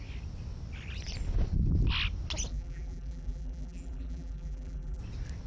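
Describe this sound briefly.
European starlings giving short chirps and squawks, scattered through.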